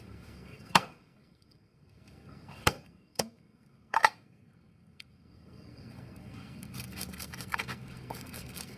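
A cleaver chopping through a fish onto a wooden chopping board: five sharp chops, the loudest about a second in and the last two in quick succession. From about six seconds in, a knife blade scrapes rapidly along the fish's body, a dense run of small scratchy clicks, as the scales are scraped off.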